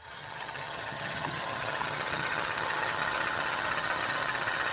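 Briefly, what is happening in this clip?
Holden Cruze's 1.4-litre turbocharged Ecotec four-cylinder petrol engine idling steadily.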